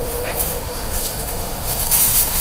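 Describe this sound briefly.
Grassland ambience: a steady, high insect trill goes on throughout over a low steady hum.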